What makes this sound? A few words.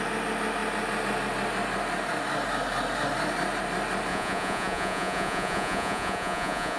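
RC engine sound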